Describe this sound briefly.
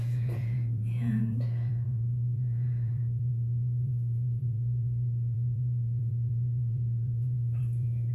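A steady low hum holding one pitch, with only faint brief sounds over it.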